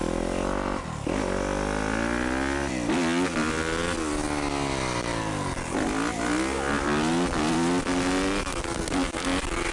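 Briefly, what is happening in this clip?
Yamaha YZ250F dirt bike's 250 cc four-stroke single-cylinder engine running under a rider.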